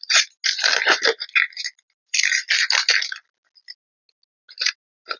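Hands handling crafting materials: two spells of crinkling and rustling, then a few light ticks near the end.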